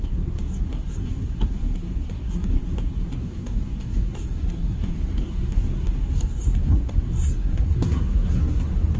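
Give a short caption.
Car cabin sound in slow traffic in the rain: a steady low rumble from the car, with faint, irregular ticks of raindrops hitting the roof and windshield.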